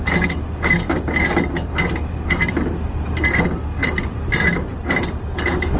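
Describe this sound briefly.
Flatbed trailer strap winch being wound.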